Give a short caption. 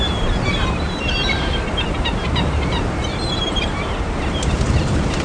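Many birds calling in short chirps over a steady low noise of wind and sea.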